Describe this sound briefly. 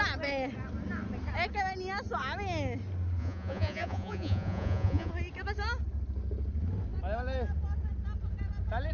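Pickup truck's engine and tyres making a steady low rumble on a dirt track, heard from the open bed. Bursts of voices and laughter from the riders come over it.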